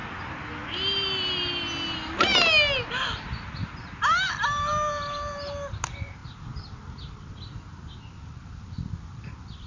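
A young child's voice making two drawn-out, wordless calls: the first held on one pitch, then breaking into a loud falling squeal; the second rising and then held on a higher note.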